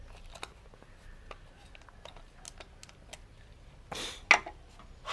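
Light plastic clicks and taps of a Canon EOS 750QD film SLR body and its battery compartment cover being handled. Near the end comes a short scrape, then a sharp click, the loudest sound, and a smaller click.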